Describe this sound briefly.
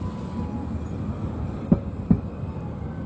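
PKP Intercity ED160 (Stadler FLIRT) electric multiple unit rolling along the platform with a steady rumble.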